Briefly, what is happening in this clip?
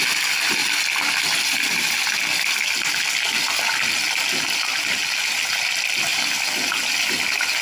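Pieces of fish frying in hot oil in a kadhai.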